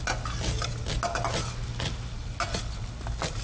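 Onions sizzling as they sauté in butter and oil in a frying pan, stirred with a metal spatula, with scattered sharp clicks of the spatula on the pan and the knife on a wooden cutting board.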